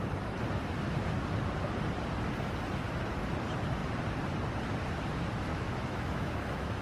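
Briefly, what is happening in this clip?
Steady, even outdoor rushing noise with no bird calls.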